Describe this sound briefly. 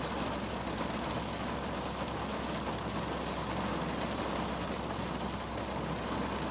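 Rain falling on the roof and windshield of a 2010 Kia Cerato, heard from inside the cabin as a steady, even hiss.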